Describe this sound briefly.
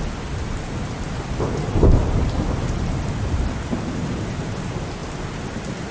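Steady rain with rolling thunder.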